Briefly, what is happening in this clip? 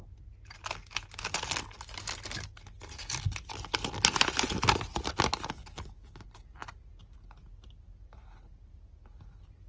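Plastic tear strip being pulled off a gacha capsule.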